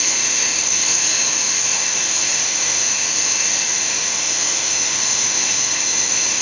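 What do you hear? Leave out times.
Cordless drill drilling out a broken engine support bracket bolt in the engine casting.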